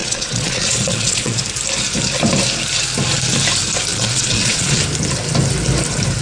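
Garlic, cumin seeds and a bay leaf frying gently in a little hot oil: a steady soft sizzle with small crackles, stirred with a silicone spatula. A low steady hum runs underneath.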